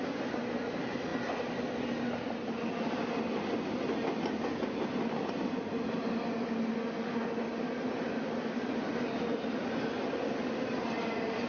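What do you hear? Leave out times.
Long double-stack container freight train rolling past at a steady speed, its wheels running on the rails.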